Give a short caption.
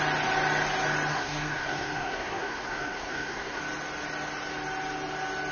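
Electric stand mixer running steadily, its motor humming at a constant pitch as it beats a pale cake mixture in the bowl.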